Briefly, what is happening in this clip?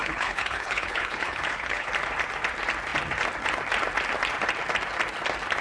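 Studio audience applauding, many hands clapping at once.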